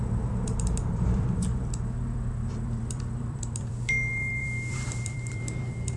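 Scattered, irregular clicks of a computer keyboard and mouse over a steady low hum. A thin, steady high tone starts about four seconds in.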